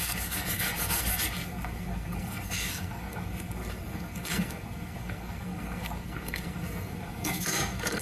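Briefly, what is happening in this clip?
Chef's knife slicing through a raw skate wing and its soft cartilage on a paper-covered cutting board: repeated rasping strokes of the blade, with a few sharp knocks scattered through.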